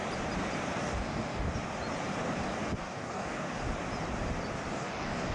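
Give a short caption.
Ocean surf breaking on a sandy beach as a steady wash of noise, with wind buffeting the microphone in low rumbling gusts.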